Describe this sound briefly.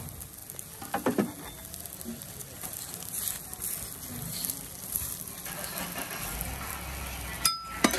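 Metal spatula clinking and scraping on an iron dosa griddle a few separate times, over faint sizzling of the dosa cooking in oil.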